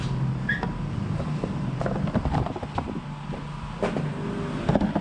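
Steady low rumble of road traffic, with a scatter of sharp clicks and knocks from motorcycle parts and packaging being handled on a glass shop counter.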